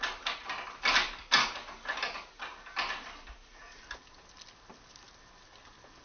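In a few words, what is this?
rustling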